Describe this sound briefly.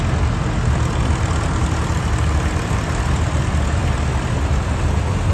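Several vintage tractor engines running at low speed as the tractors pass slowly in a line, a steady low rumble.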